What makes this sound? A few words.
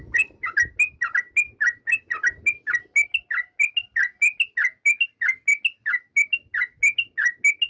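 bulbul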